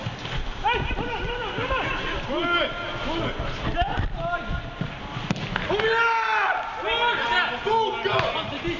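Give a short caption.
Players' shouts and calls carrying across a football pitch during play, many voices overlapping, with occasional dull thuds of the ball being kicked.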